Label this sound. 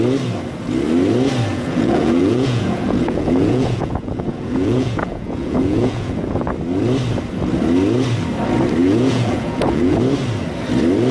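motorcycle engine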